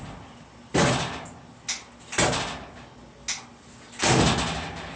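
A series of about six knocks and bangs, each ringing on and dying away over up to a second. The loudest comes a little past four seconds in.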